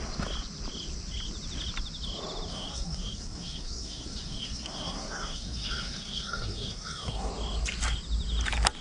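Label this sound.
insect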